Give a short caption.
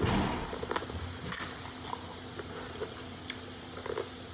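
Close-miked eating sounds from a seafood boil mukbang: chewing, lip smacks and small clicks and taps of food and fingers, scattered through.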